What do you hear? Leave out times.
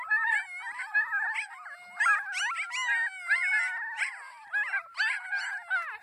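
A litter of young puppies howling and whining together: several high, wavering cries overlapping without a break.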